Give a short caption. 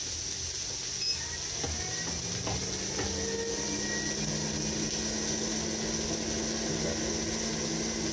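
Chopped bacon, peppers and red onion sizzling on the hot griddle plate of a Pampered Chef Deluxe Electric Grill and Griddle at 400 degrees, stirred with a plastic spatula that scrapes and taps now and then.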